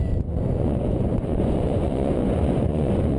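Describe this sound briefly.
Heavy wind noise buffeting the microphone of a paraglider's onboard camera in flight.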